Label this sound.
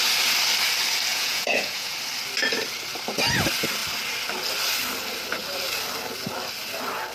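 frying food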